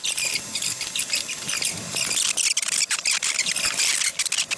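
Small screwdriver scraping and clicking against the screws and metal case of a Soyuz spacecraft clock: an irregular run of small clicks and scratches.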